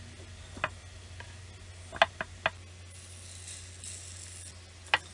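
Vegetable pieces packed by hand into a glass jar, knocking against the glass in a few light taps, three close together about halfway through and another near the end, with a soft rustle between.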